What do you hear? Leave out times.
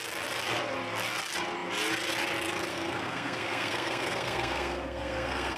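GMC pickup truck's engine revving hard while it does a burnout, tyres spinning on asphalt.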